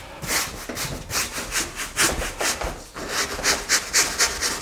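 Wide flat bristle brush scrubbing oil paint onto a plywood panel in repeated short strokes, about two or three a second.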